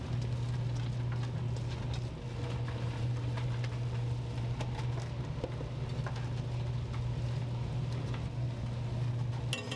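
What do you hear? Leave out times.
Restaurant kitchen noise: a loud, steady low hum under a hissing haze, with scattered small clinks of dishes and utensils.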